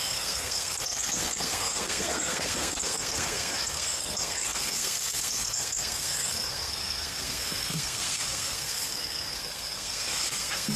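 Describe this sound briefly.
Insects trilling in a steady, pulsing, high-pitched chorus.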